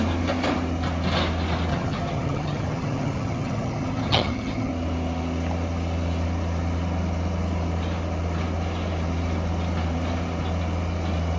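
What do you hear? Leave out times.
Hitachi EX200 hydraulic excavator's diesel engine running steadily while the machine works.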